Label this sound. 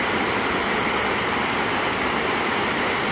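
waterfall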